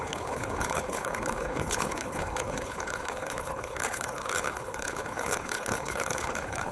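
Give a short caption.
Riding an electric bike along paved track: steady wind rush and tyre and road noise picked up by the bike-mounted camera.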